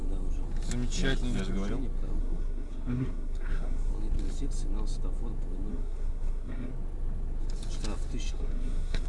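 Indistinct talking in a car cabin, over a steady low drone from the car.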